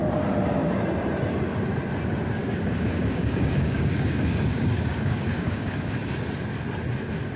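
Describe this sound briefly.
A 3ES5K Ermak three-section electric freight locomotive passes close by with a heavy freight train of open wagons.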